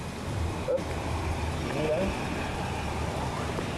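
A short exclaimed 'up!' about a second in and a brief murmured voice a second later, over faint, low, steady background noise.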